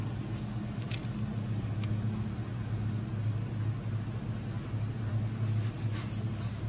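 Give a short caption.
A steady low hum of some running machine.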